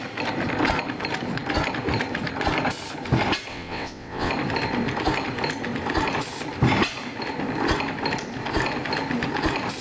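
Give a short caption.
5 HP Springfield hit-and-miss gas engine running: a steady clatter of valve gear, sideshafts and igniter.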